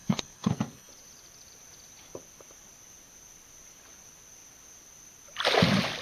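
Largemouth bass splashing hard as it bolts from a hand held at the water's surface beside a boat: one sudden loud splash about a second long near the end. Steady high chirring of crickets runs underneath.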